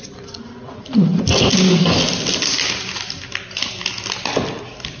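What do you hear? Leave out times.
Paper and cardstock handled on a tabletop.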